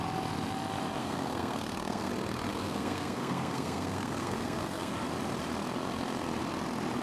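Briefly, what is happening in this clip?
A pack of clone-engine racing karts lapping a dirt oval. Their small single-cylinder four-stroke engines make a steady buzz, and the pitch rises and falls as karts pass and work through the turns.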